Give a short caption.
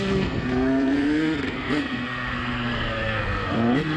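Two-stroke motocross bike engine revving hard and backing off again and again.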